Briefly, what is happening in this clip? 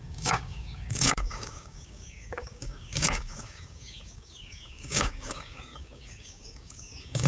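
Running water and splashing.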